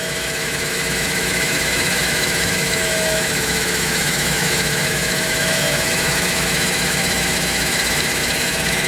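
Small lathe running steadily while its cutting tool faces off the end of a pool cue shaft's ferrule, peeling off curling chips.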